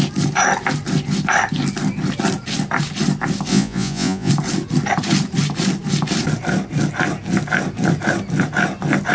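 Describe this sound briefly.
Stone roller rubbed rapidly back and forth on a stone grinding slab (Bengali shil-nora), crushing seeds and dried red chillies into a wet paste.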